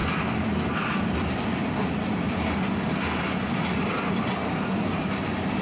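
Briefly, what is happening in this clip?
Freight train of oil tank cars rolling past: a steady rumble of steel wheels on rail.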